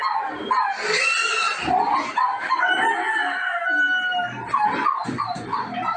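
Several pigs squealing and grunting at feeding time: a continuous chorus of overlapping high squeals from hungry pigs waiting for feed.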